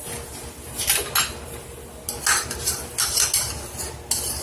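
Spoon and small kitchen containers clinking: a scattered series of light clicks and knocks, the sharpest about two and a half seconds in.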